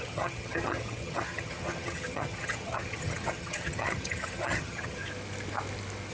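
Close-miked eating sounds of a person chewing rice and paneer curry eaten by hand: soft, irregular mouth clicks and smacks over a steady low hum.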